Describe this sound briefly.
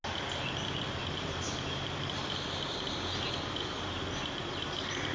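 Steady high insect chirring that pulses finely.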